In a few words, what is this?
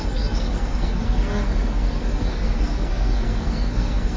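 bird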